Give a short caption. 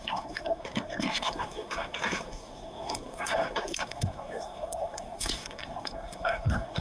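Handling of a trading-card box and a stack of cards: soft rustles with scattered small clicks and taps as the box is opened and the cards are pulled out and handled.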